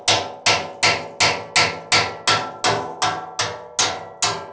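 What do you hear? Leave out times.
A hammer drives a chisel against a caster's steel mounting plate on a metal cart top.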